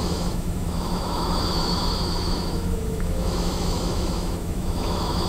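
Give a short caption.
A person breathing slowly and deeply through the nose, faint and hissing.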